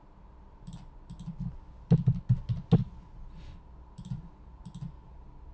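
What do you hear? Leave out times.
Computer mouse clicking at irregular intervals, sometimes a quick double click.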